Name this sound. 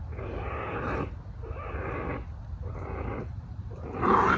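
raccoon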